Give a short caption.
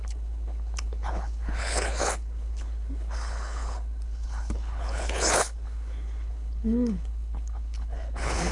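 Close-miked biting and chewing of a large piece of sticky rice: soft, wet mouth sounds in irregular bursts, over a steady low hum.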